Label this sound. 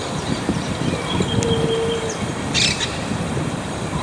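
birds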